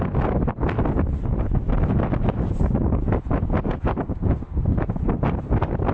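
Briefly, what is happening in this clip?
Wind blowing across the phone's microphone: a continuous low rush that flutters and gusts throughout.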